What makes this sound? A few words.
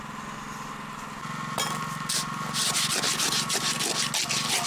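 concrete tamping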